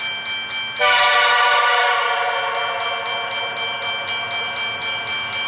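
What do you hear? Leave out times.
Grade-crossing warning bell ringing in rapid, even strokes while an approaching freight locomotive sounds its multi-chime air horn for the crossing.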